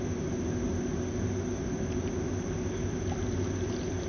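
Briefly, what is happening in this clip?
A steady low rumble with a thin, high steady tone over it.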